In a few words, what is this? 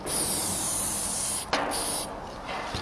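spray can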